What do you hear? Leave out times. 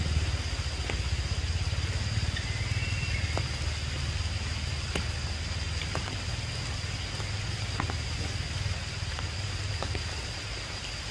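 Rain in the forest canopy.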